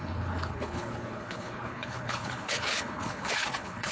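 Thin aluminium stovepipe sections scraping against each other as they are fitted together, a few short scrapes in the second half, over a low steady hum.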